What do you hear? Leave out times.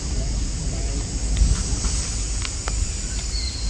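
Forest ambience: a steady high drone of insects over a low rumble.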